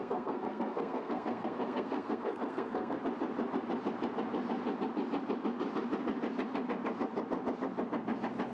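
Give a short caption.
Steam locomotive working hard at the head of a passenger train, its exhaust beating in a rapid, steady rhythm that grows slightly louder as it approaches.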